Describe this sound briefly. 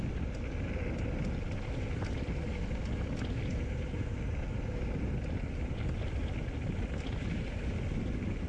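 Wind rumbling hard on the camera's microphone during a fast mountain-bike ride downhill, with the bike clattering and rattling over rough trail throughout.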